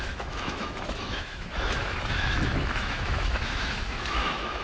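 Mountain bike rolling fast down a dirt singletrack: tyres on dirt and loose stones, with scattered rattles and clicks from the bike. Heavy wind rumble on the microphone runs underneath.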